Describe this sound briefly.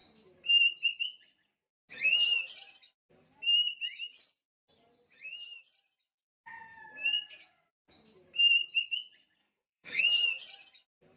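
Sooty-headed bulbul singing: short, clear whistled notes and phrases with pauses between.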